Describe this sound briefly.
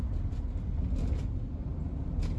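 Steady low rumble of a moving road vehicle heard from inside.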